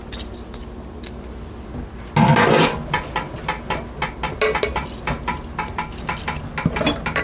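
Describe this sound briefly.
Metal kitchenware clinking and scraping as leftover mashed potato is gathered from a stainless steel bowl for the potato ricer.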